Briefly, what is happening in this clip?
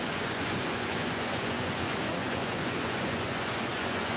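Steady rush of water pouring from inlet spouts into concrete trout-farm raceways.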